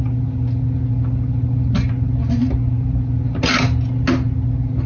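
Two metallic clicks a little over half a second apart, past the middle, from the Walther K43's rear disassembly latch being pushed forward and the steel action cover lifting free, with a fainter click before them. A steady low hum runs underneath.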